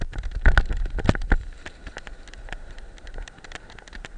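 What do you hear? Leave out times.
Weimaraner running over a shingle beach, heard from a camera worn on the dog: pebbles crunching and clattering under its paws, with wind rumbling on the microphone.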